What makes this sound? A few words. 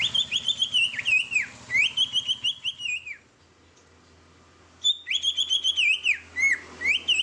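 leafbird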